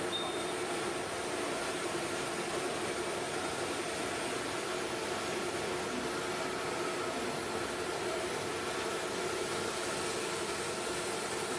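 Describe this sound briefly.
Five-axis CNC router running with a steady, multi-tone machine whine.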